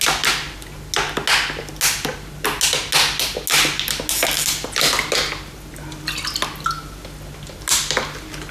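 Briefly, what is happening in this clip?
Drinking from a thin plastic water bottle: a string of sharp clicks and crackles, swallows and the bottle's plastic crinkling as it is tipped up.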